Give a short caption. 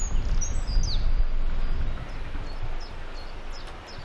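Small songbirds chirping and singing in quick high notes over a steady low rumble outdoors.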